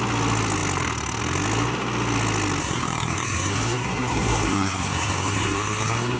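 Tractor diesel engine running, its pitch rising and falling about every two seconds, easing off near the end.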